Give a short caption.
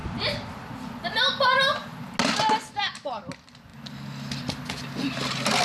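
A plastic milk bottle with some water in it knocking and thudding on concrete as it is flipped and handled.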